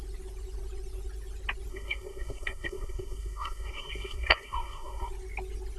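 A few scattered computer mouse clicks over a steady electrical hum.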